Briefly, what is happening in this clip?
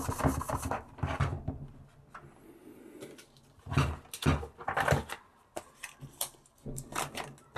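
Hands handling a plastic power-tool battery pack while pressing and smoothing stickers onto its case.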